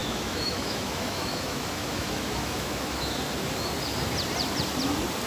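Steady, even hiss of outdoor background noise, with a bird giving a quick run of about five high chirps about four seconds in and a few faint thin whistles earlier.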